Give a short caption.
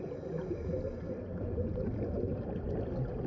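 Underwater sound of scuba divers breathing through their regulators: a steady rumbling gurgle of exhaled bubbles.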